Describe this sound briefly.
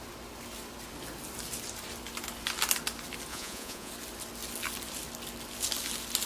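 Plastic wrapping and shredded-newspaper packing crinkling and rustling in short scattered bursts as a potted plant is handled and unwrapped, over a steady low hum.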